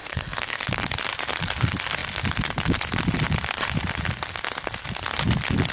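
Dense, irregular crackling of plastic, with repeated low thuds of a shovel digging into wet soil.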